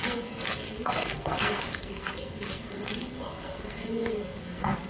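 Wooden spoon stirring raw small fish through thick, wet spice paste in a pan: faint, irregular squishing and scraping strokes, with a sharp knock of the spoon against the pan about half a second in and another near the end.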